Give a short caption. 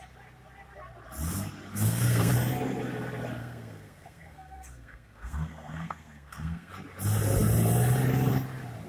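A minibus engine revving in repeated surges as it crawls over a rough, rocky dirt road.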